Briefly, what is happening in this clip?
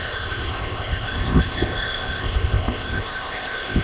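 Steady machine hum with a faintly wavering high whine, and a few short clinks, one of them as a metal ladle spoons pearls into the serving box.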